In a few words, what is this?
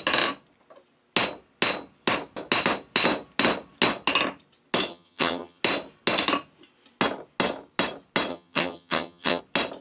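hammer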